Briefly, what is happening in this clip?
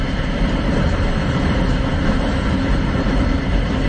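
Motorcycle riding on the road: engine and road noise from the rider's camera, at a steady level.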